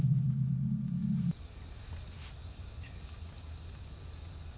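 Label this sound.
hum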